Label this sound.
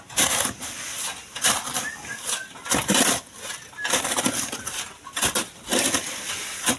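shovel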